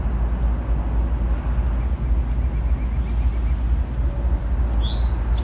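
Birds chirping and calling over a steady low rumble, with a quick trill near the middle and a falling call near the end.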